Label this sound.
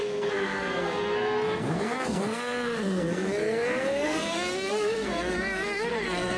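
race car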